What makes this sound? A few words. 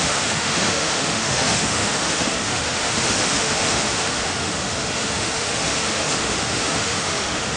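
sea waves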